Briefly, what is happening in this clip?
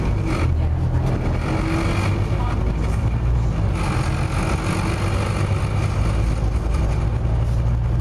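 Steady diesel engine and road noise inside a Scania OmniCity double-decker bus on the move.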